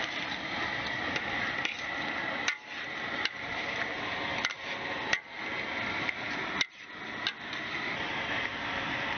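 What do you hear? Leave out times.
Metal spatula knocking and scraping against a wok while crab is stir-fried.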